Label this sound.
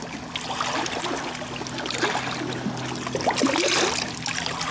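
sea waves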